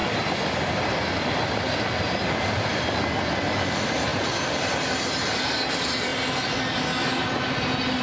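Freight train rolling past, mixed freight cars followed by double-stack container well cars: a steady, continuous noise of steel wheels running on rail.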